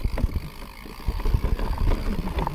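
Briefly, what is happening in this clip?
Mountain e-bike moving over rough trail: wind buffeting the microphone in gusts, with irregular knocks and rattles from the bike.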